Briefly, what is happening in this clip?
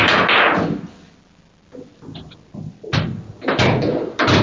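Table football play: rapid sharp clacks and knocks as the ball is struck by the figures and the rods are worked. They come in quick clusters with short pauses between them.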